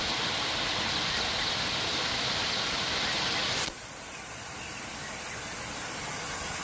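Steady hiss of outdoor background noise, broken by one sharp click about four seconds in, after which the hiss is quieter.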